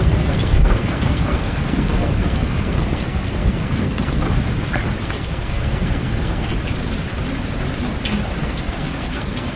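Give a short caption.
Steady rain pattering.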